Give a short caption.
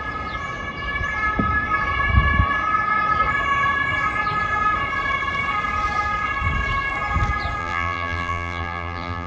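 Emergency-vehicle siren: steady held tones that seem to switch back and forth between two pitches.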